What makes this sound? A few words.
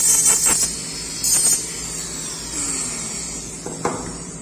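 dental micromotor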